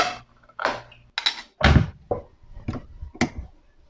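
Crockery and a glass-fronted dish cabinet being handled: an irregular string of about a dozen knocks and clinks, with a heavier thump a little after one and a half seconds in.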